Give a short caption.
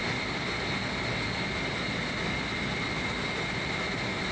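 Steady, loud machinery noise of a chiller plant room, with constant high-pitched whines running through it.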